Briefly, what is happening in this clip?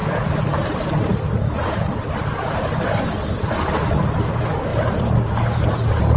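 Low, steady engine drone of a vessel on the harbour, with wind on the microphone.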